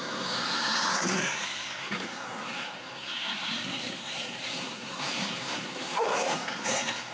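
Small radio-controlled monster truck running on gravel, its motor whine and tyre noise rising and falling as it speeds up and slows, loudest about a second in. Two short sharp sounds come near the end.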